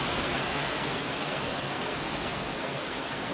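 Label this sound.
wind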